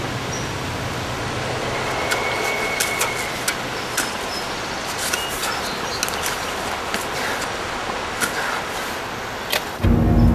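A wooden stick whacking against a tree trunk: a string of sharp, irregularly spaced cracks, one strong hit about four seconds in and the loudest just before the end, over a steady hiss of woodland air.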